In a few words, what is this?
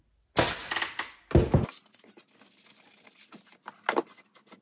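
nail gun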